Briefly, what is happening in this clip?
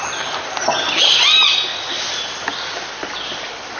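Birds calling.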